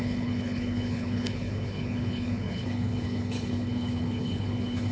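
Steady low mechanical hum with a few faint, brief ticks.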